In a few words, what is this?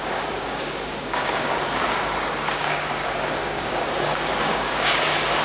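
ice skates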